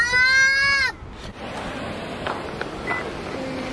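A gull gives one drawn-out call that rises slightly in pitch and falls away, ending about a second in.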